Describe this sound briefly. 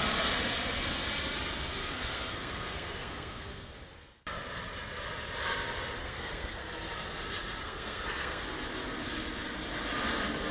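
Jet airliner on approach to land flying overhead.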